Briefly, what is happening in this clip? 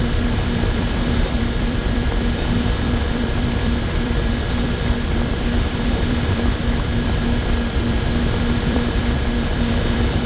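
Twin electric motors and propellers of a MyTwinDream FPV model plane droning at a steady cruise pitch. The onboard camera's microphone also picks up heavy, rumbling wind buffeting.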